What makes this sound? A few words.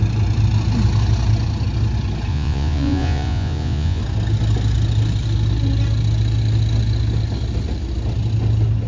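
diesel train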